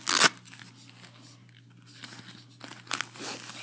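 Handmade duct-tape portfolio being handled: a sharp crinkling rustle of the stiff taped pieces about half a second in, then faint rustling and a couple of small clicks.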